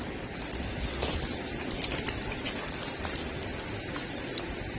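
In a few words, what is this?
outdoor ambience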